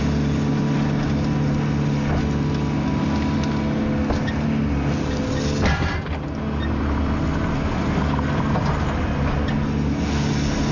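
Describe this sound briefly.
Gehl skid steer's diesel engine running as the machine works a pile of rock dust.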